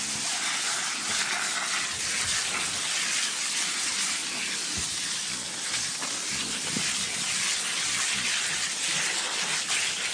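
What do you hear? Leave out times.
Garden hose spraying water onto a wheelbarrow load of biochar, damping it down.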